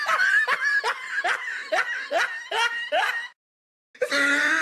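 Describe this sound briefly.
Loud, high-pitched human vocal cries in three stretches: a short cry.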